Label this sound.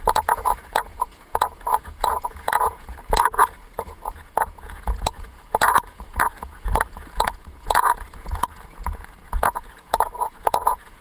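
snow scraping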